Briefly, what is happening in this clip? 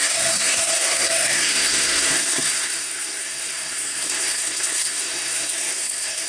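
Monster handheld vacuum running with its hose and crevice tool attached: a steady motor whine over a rushing hiss of air drawn through the nozzle, at full suction.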